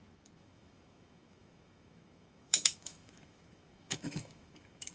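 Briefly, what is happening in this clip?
Small clicks and clacks of die-cast metal toy cars being handled and set down on a wooden table.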